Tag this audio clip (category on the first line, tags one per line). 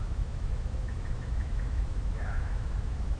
Soundscapes > Nature
alice-holt-forest
field-recording
meadow
nature
phenological-recording
raspberry-pi
soundscape